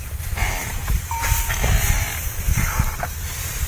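Farm animals giving a few short calls over a steady low rumble.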